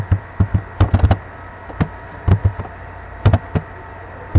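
Computer keyboard being typed on: loud key clicks in quick groups of a few strokes, with short pauses between the groups.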